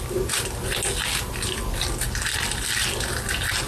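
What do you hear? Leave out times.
Slime squished and kneaded by hand: faint, irregular sticky crackles and small pops.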